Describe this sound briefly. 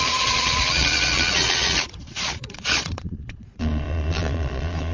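DeWalt brushless cordless drill driving a screw-in ice anchor into the ice.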